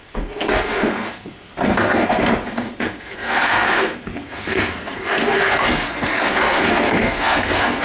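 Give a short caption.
Small plastic bottles knocking and clattering together as a hand rummages through them in a large plastic bowl.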